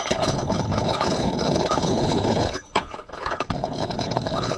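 Trick scooter deck scraping along a rail in a board slide for nearly three seconds, ending in a sharp knock as the scooter drops off. Homemade hardwood wheels then roll loudly over concrete.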